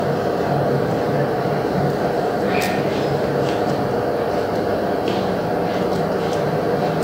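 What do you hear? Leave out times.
Steady low background hum and hiss.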